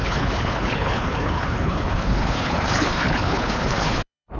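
Steady rush of wind on the microphone mixed with breaking surf and moving water, cutting out abruptly for a moment near the end.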